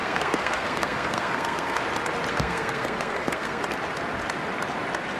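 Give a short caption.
Hockey arena crowd cheering and shouting.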